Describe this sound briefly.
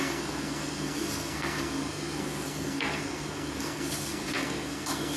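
A steady machine hum runs throughout, with scattered clicks, knocks and scrapes of a steel hand trowel working mortar against floor tiles.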